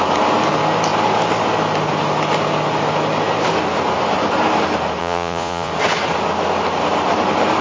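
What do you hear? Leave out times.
Cabin noise of a 2002 Blue Bird CS transit bus under way: its Cummins ISL9 diesel and Allison B400R automatic transmission running with a steady whine.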